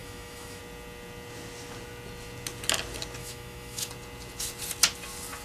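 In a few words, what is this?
mains hum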